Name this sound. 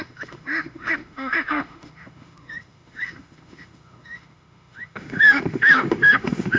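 duck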